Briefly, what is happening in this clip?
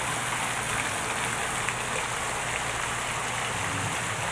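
Small pond fountain jet spraying and its droplets falling back onto the water, a steady splashing hiss.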